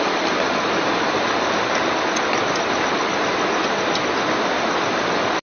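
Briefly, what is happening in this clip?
Steady rushing noise, with a few faint ticks.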